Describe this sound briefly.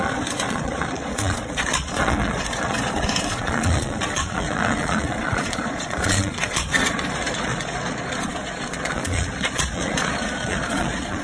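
Economy 5 hp single-cylinder hit-and-miss engine running, a sharp bang each time it fires and the engine coasting between fires.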